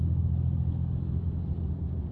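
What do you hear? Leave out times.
Steady engine drone and road rumble from inside a large highway vehicle at cruising speed.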